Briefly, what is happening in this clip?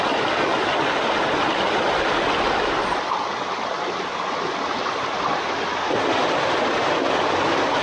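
A shallow rocky woodland brook babbling and rushing over stones in a steady stream of water noise.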